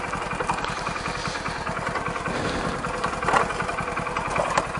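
Hero Splendor Plus's small air-cooled single-cylinder engine running steadily at low revs as the bike rolls along slowly.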